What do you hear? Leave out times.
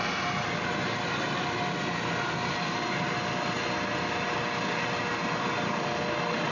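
Helicopter with a fenestron (ducted) tail rotor running on the ground with its main rotor turning: a loud, steady engine whine over the rotor and exhaust noise.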